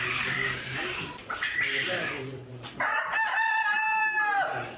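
A rooster crows once, about three seconds in: one long call lasting about a second and a half that falls off at the end.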